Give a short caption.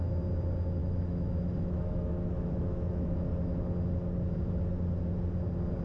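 Cessna Soloy's turboprop engine and propeller heard from inside the cabin while climbing out after takeoff: a steady loud drone with a thin, constant high whine over it.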